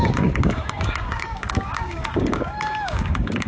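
Players and onlookers calling out and talking outdoors, several short shouted calls, with scattered sharp clicks and claps.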